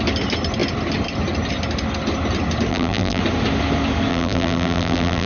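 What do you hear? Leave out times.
Custom-built Vogel self-propelled squash harvester running: a steady engine drone under the continuous rattling clatter of its rod-chain conveyors.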